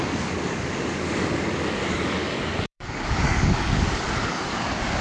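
Steady rush of sea surf and wind, with wind buffeting the microphone. The sound drops out completely for an instant about three seconds in, and after that the low wind rumble on the microphone is stronger.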